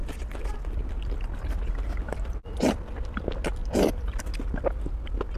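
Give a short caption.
Close-miked eating: crisp bites into a fried flatbread and chewing of noodles.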